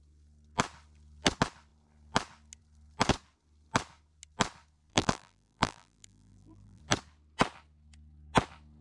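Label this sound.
pistol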